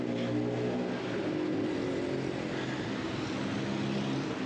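City street traffic: motor vehicle engines running close by, a steady low engine hum whose pitch shifts a little now and then, over general traffic noise.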